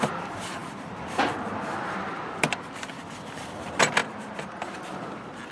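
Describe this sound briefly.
Scattered clicks and scraping of hand work as the rubber engine air-intake boot is pushed back on and its hose clamp retightened, over a steady hiss.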